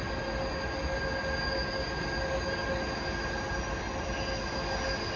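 DB Class 185 (Bombardier TRAXX) electric locomotive running: a steady low rumble with several held whining tones over it.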